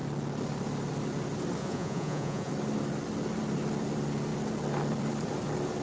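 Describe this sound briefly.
Light propeller airplane's engine running steadily on the takeoff, a loud continuous drone whose pitch changes only slightly.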